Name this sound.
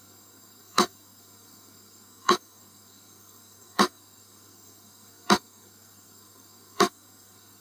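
metronome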